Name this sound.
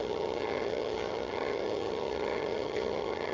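medical equipment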